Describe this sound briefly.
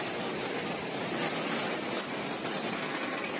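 Multihead combination weigher of a frozen-food packing machine running, a steady, loud mechanical din with light irregular clatter from its stainless-steel hoppers and frozen chicken pieces.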